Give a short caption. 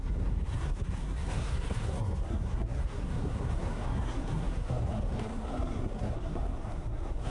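Wind buffeting the microphone over the steady low rumble of a moving car.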